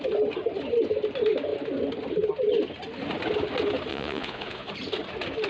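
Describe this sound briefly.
A flock of domestic pigeons cooing, many low coos overlapping without a break.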